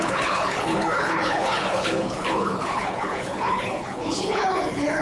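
Many children chattering at once in a large, echoing hall: a steady babble of overlapping voices.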